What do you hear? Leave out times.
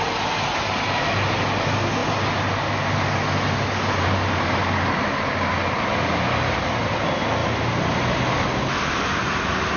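City street traffic noise: road vehicles and buses running past.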